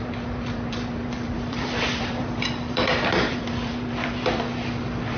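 Light metallic clicks and clinks of a long-handled wrench and axle hardware being handled at a dirt bike's rear axle, a few scattered taps with the sharpest about three seconds in, over a faint steady hum.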